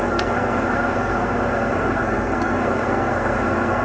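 A steady electrical hum with a fan-like hiss from the soldering bench's equipment, holding level throughout, with a faint tick or two.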